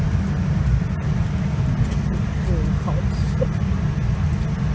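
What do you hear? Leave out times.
Steady low rumble inside the cabin of a Boeing 787-9 airliner, with faint murmur of other passengers' voices.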